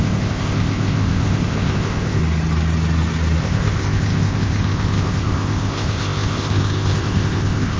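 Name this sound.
combine harvester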